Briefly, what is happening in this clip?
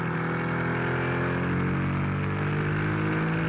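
Open-cockpit race car's engine heard from the onboard camera at racing speed. The revs repeatedly climb and drop as it shifts gears through the corners.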